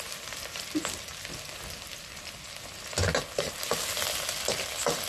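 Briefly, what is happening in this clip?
Sliced onions frying in hot oil in a kadhai (wok) over a wood fire.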